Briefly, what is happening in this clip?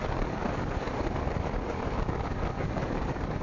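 Wind rushing and buffeting over the microphone of a moving Yamaha sport motorcycle, with its engine and the surrounding traffic underneath, loud and steady throughout.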